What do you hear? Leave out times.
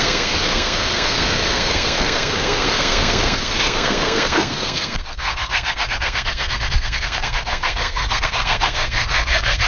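Bare hands scrubbing a soapy rubber scooter floor mat, a dense run of quick rubbing strokes.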